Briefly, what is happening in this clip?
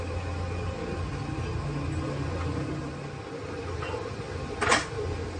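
Metal lathe running with a steady low hum.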